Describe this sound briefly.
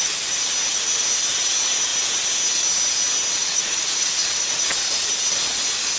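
Proxxon electric scroll saw running and cutting through 9 mm plywood, a steady hum with several tones.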